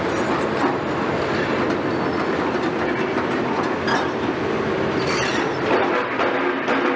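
Caterpillar 319D hydraulic excavator's diesel engine running steadily under load, with scattered knocks and clatter as its bucket works in demolition rubble.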